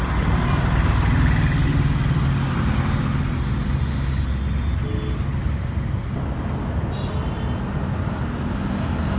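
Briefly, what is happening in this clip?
Road traffic on a multi-lane city road: scooters, motorcycles and cars passing, a continuous engine and tyre rumble that swells each time a vehicle goes by.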